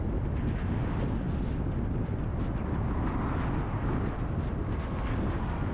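Steady wind and road noise of a car being driven: tyre noise on the pavement with wind rushing over the microphone, swelling slightly around the middle.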